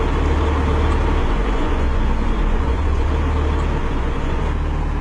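Engine and road noise of a moving vehicle heard from inside its cab: a steady low rumble with an even hiss over it.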